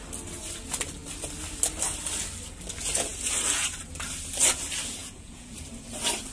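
Wet cement mortar being spread and scraped onto a lightweight aerated concrete block wall with a wooden float: a series of short rasping strokes about a second apart, the loudest a little before the end.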